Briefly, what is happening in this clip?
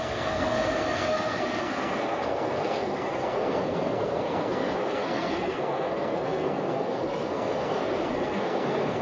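A long JR Freight container train hauled by an EF210 electric locomotive passes at speed.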